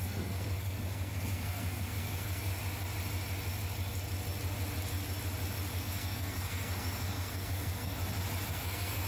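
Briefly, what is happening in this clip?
An engine idling steadily with a deep, even throb, over the steady hiss of heavy rain.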